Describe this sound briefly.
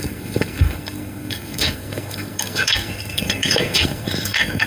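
Metal feeding tweezers clicking and scraping against a glass dish of ground meat in irregular taps, some in quick clusters.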